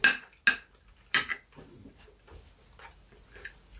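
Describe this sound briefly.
Metal spoon clinking and scraping against a ceramic dinner plate as food is scooped up: about five sharp clinks.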